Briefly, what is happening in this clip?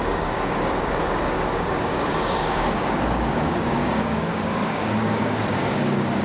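Great Western Railway Class 166 diesel multiple unit departing and passing close by: the hum of its underfloor diesel engines with wheel and rail noise.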